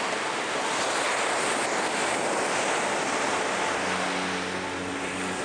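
Ocean surf washing up onto a sand beach: a steady, loud rush of breaking waves. Steady low tones come in about three and a half seconds in.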